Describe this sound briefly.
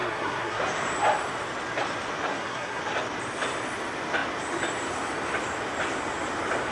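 British Rail Class 58 diesel locomotive passing under power.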